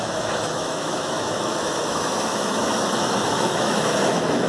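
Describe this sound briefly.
Skoda Laura TDI diesel engine idling steadily while HHO gas is fed into its intake during engine carbon cleaning.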